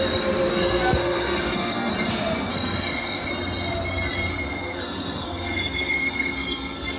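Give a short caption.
Metrolink bilevel passenger cars rolling past, their steel wheels squealing on the rails: several high-pitched squeals that come and go and shift a little in pitch, over a steady low rumble of the train.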